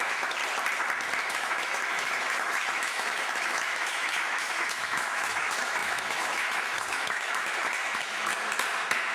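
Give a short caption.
Audience applauding.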